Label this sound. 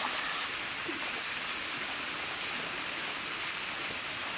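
waterfall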